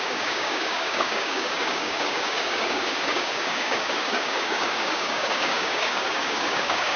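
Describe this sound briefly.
Stream water rushing steadily, an even unbroken noise.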